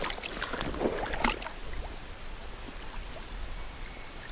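Water sloshing and small splashes as rubber boots wade through a shallow creek and a caught fish is lowered back into the water, with a couple of sharp knocks about a second in.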